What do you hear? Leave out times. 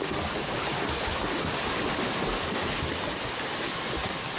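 Steady rushing of water from a curtain of water pouring off an arch into a water-park pool channel.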